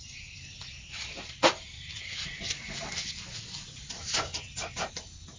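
Knife cutting and whittling a small bamboo stick: scattered short clicks and scrapes, with one sharp knock about a second in and a few more clicks around four seconds in, over a faint steady outdoor hiss.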